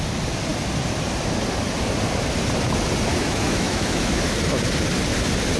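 Steady rushing roar of Ryuzu Falls, a cascade waterfall, an even wash of falling water with no breaks.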